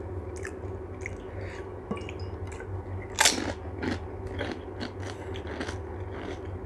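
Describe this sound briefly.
Close-miked eating of pani puri (golgappa): crisp fried puri shells crunching between the teeth and being chewed, with many small crunches and one sharper, louder crunch late on.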